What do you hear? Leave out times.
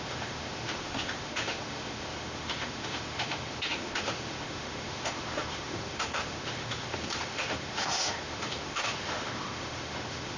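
Scattered, irregular light clicks and ticks.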